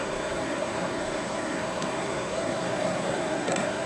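Steady low hiss and faint hum of a quiet room with a computer running, broken near the end by one sharp computer mouse click, with a fainter click about two seconds in.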